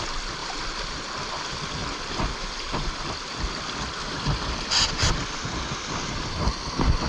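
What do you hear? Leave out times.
Small brook running over rocks.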